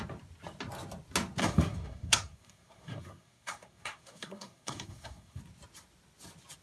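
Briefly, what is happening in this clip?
Plastic diffuser cover of a square LED ceiling light being pushed and fitted onto its frame by hand.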